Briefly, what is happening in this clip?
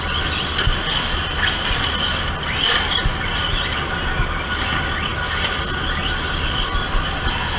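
Radio-controlled cars running on a dirt track, heard faintly: a thin motor whine that rises and falls, with a few light knocks.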